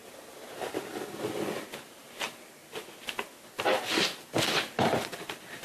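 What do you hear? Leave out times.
Pencil scratching across paper in short, irregular strokes, with occasional sharp clicks and taps from the paper and hands.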